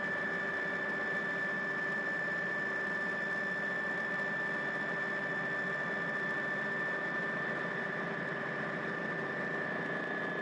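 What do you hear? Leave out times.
Helicopter engine and transmission running steadily, heard from inside the cabin: a constant machine hum with one strong high whine over it, unchanging throughout.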